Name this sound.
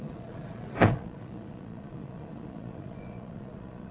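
train coach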